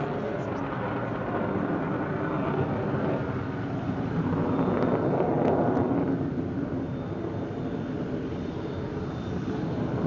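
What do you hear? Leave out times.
JF-17 Thunder fighter's single Klimov RD-93 turbofan heard from the ground as the jet flies a display overhead: a continuous low jet roar that swells and fades as the aircraft manoeuvres.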